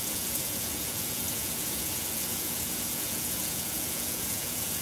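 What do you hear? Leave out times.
KitchenAid Superba KAWS850LT1 top-load washing machine filling: water pours into the tub of clothes with a steady hiss.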